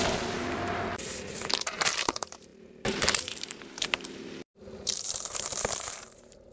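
A car tyre rolling over and crushing small objects one after another, among them a small carton and pine cones. A loud burst comes at the start as the carton is flattened, then crackling and crunching, cut into short separate takes.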